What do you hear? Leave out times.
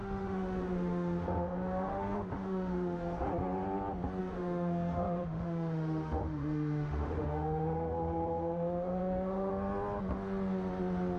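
Kawasaki ZX-10R superbike's inline-four engine running while riding at steady mid revs, its pitch rising and falling gently with the throttle.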